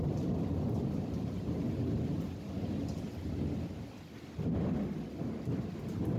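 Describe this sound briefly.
Steady rain.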